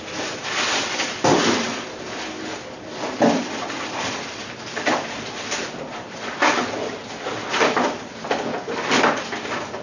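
Rummaging through drawers and loose parts: about six sharp clunks and knocks, roughly one every one to two seconds, with faint clatter between them.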